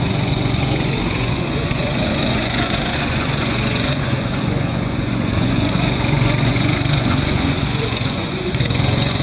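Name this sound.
go-kart engine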